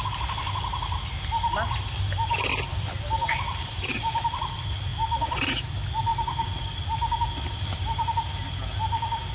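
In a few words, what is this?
bird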